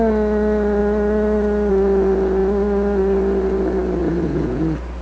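A grumpy cat's long, drawn-out yowl whose pitch sags slowly, breaking off with a short wobble about four and a half seconds in.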